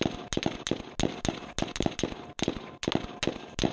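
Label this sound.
gunfire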